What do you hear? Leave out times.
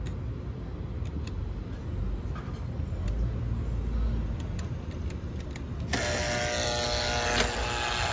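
Steady low rumble of city street traffic, with a few light clicks.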